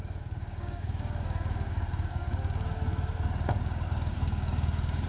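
Classic Fiat 500's rear-mounted, air-cooled two-cylinder engine idling steadily with a low, even putter, like a small lawnmower engine.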